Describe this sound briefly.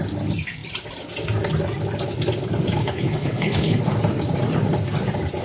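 Water running steadily from a kitchen tap into a sink.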